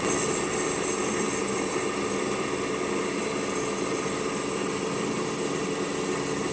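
Surface grinder running steadily, its resin-bonded diamond wheel spinning while a square high-speed-steel broach blank is fed lightly against the wheel face, taking a very light cut. A steady motor hum and hiss, with a brighter high hiss in the first second or so.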